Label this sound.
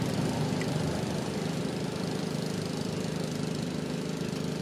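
engine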